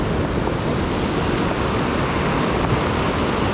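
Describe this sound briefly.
Surf breaking on a sandy beach: a steady wash of waves that swells and eases slowly.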